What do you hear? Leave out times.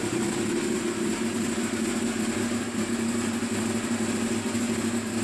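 1992 Honda CBR600F's inline-four engine breathing through a full Termignoni exhaust with a carbon-fibre silencer, idling steadily.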